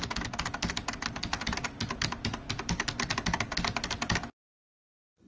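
Rapid, irregular clatter of keyboard typing that stops abruptly about four seconds in.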